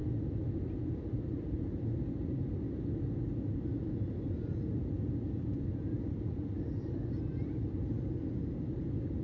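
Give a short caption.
Steady jet-engine and airflow rumble inside the cabin of an Airbus A320-family airliner, heard beside the wing and engine during the descent to land.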